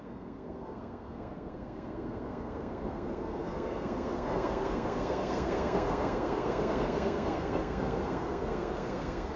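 New York City subway train running into the station, growing steadily louder and loudest about halfway through before easing off slightly.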